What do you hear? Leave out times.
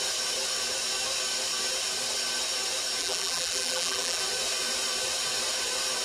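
Electric stand mixer running steadily with its dough hook kneading bread dough, a constant motor whine.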